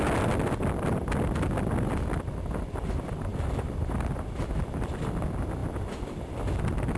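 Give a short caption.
Steady rushing run of a Trans-Siberian passenger train heard from inside the carriage, with wind buffeting the microphone.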